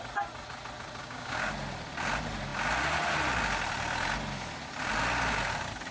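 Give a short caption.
A vehicle horn gives two short toots.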